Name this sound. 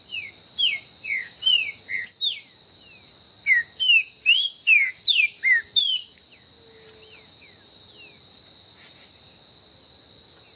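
songbird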